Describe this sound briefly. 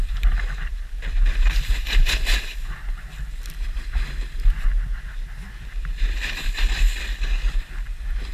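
Wind rumbling on the microphone during a fast descent through powder snow.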